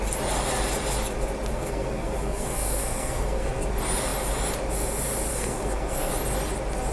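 Paintbrush bristles scratching over a plastic scale-model part, working an enamel wash into its recesses. The scratchy brush strokes come in short passes, about five in all, one every second or so.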